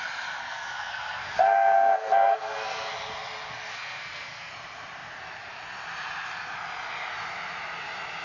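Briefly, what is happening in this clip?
NSW 36 class 4-6-0 steam locomotive 3642 running past with its passenger carriages, with the steady noise of the moving train.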